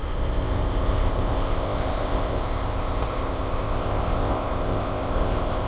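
KTM 390 Adventure's single-cylinder engine running steadily under light throttle as the motorcycle gathers speed slowly up a rough road, with a steady rush of wind and road noise.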